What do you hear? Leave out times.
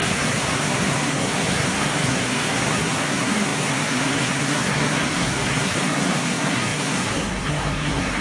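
Industrial air blower running steadily, a loud rush of air with a low hum, forcing air through a duct into the bottom of a sintering bed.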